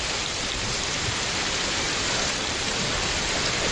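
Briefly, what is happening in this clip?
Heavy rain falling steadily.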